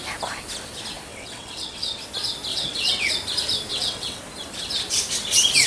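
Small birds chirping, a steady run of short high notes several times a second with an occasional falling whistle, turning into a quicker, sharper burst of chirps near the end.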